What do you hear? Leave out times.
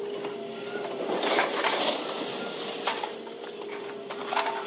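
Scrap metal being dragged and dropped off a trailer.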